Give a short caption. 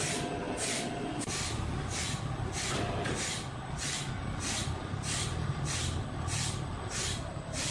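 Electric overhead crane hoist running under a load of sawn timber.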